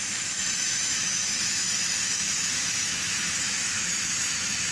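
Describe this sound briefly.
Jet dragster's jet engine running steadily at high power with a high whine, broken by sudden louder afterburner blasts that shoot flame from the exhaust.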